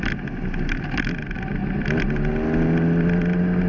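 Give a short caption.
Sportbike engine under way, heard from on the bike.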